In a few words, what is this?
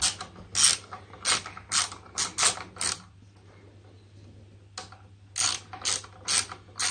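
ratchet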